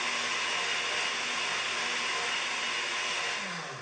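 Countertop blender running steadily at speed, blending a milkshake, then winding down near the end as it is switched off.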